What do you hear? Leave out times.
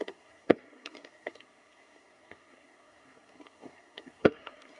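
Heavy hand-carved wooden maul striking a steel wedge driven into a log.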